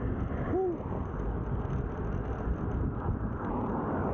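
Wind buffeting the microphone of a camera riding on a road bicycle at speed: a steady low rumble.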